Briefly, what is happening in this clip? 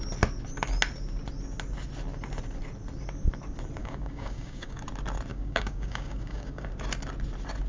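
Cardboard packaging and a paper manual being handled.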